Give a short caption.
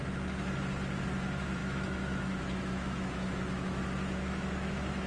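A Valtra T174D tractor's six-cylinder diesel engine runs steadily under load as it pushes an articulated snow plough through deep snow, heard from on board. A faint wavering whine sits above the engine note.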